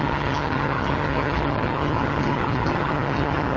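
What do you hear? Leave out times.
Steady road and wind noise of riding along a road in traffic, with vehicle engine noise throughout.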